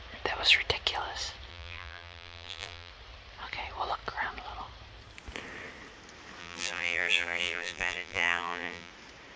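Hushed whispering in three short spells: about a second in, around four seconds in, and from about seven to nine seconds.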